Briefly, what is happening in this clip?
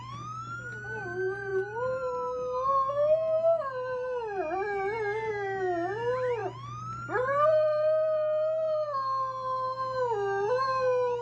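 A dog howls along with a wailing siren.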